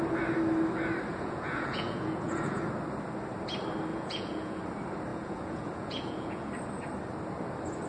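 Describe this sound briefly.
Birds chirping.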